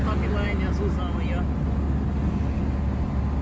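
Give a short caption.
Scania L110 'Jacaré' truck's six-cylinder diesel engine heard from inside the cab, pulling up through the gears.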